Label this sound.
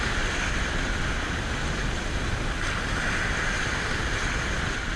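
wind and surf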